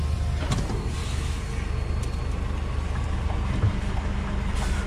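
Truck's diesel engine idling steadily, with a couple of light clicks.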